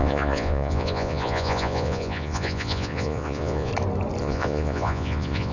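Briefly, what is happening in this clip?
Swans and geese dabbling and feeding at the water's surface.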